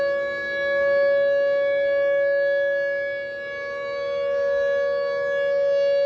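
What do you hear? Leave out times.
Federal Enterprises Thunderbolt 1000 single-tone chopper siren sounding its steady alert tone, swelling and fading as the horn rotates.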